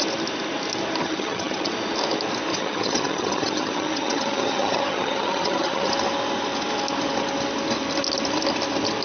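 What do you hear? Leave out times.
A machine running steadily, with a constant hum and many irregular sharp clicks and rattles.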